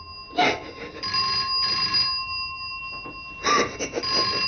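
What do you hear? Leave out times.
A landline telephone's bell ringing in pairs of short rings, British double-ring style.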